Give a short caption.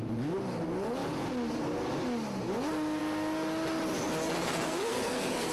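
Drag racing car's engine revved up and down repeatedly.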